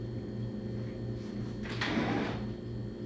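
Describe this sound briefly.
Steady low hum of the room.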